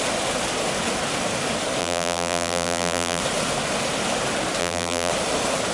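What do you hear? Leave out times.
Foamy waterfall: water pouring and splashing down in a steady, unbroken rush.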